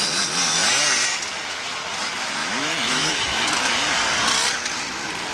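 Motocross motorcycle engines running hard as riders pass one after another, a raspy buzz whose pitch rises and falls with the revs. It is loudest in the first second or so, and another bike's revs climb and drop about three to four seconds in.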